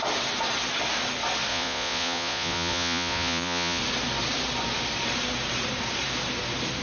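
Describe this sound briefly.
Rotary brush of a forklift-mounted sweeper attachment scrubbing a concrete floor: a steady hissing swish.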